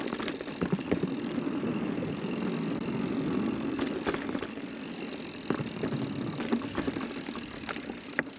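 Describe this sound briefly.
Mountain bike rolling over a dirt and leaf-covered singletrack.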